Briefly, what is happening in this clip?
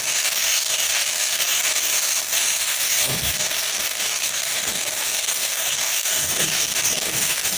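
Onions and moringa leaves sizzling in hot oil in a steel pot, a steady frying hiss. A steel ladle knocks against the pot a handful of times as the leaves are stirred in.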